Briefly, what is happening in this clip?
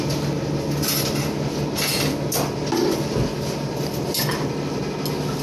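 Kitchenware clattering as plastic basins and a metal tray are set down and knocked together on the floor.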